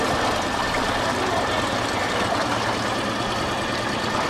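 An engine idling steadily, its low hum stopping about four seconds in, over a steady outdoor background hiss.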